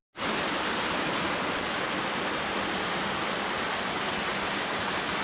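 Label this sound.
stream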